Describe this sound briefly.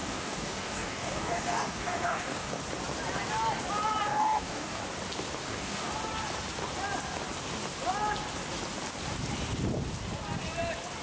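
Heavy rain falling steadily.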